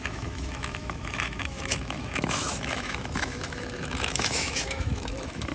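A small wooden toy cart's rubber wheels rolling over gritty concrete, giving an uneven crackle of small clicks and scrapes.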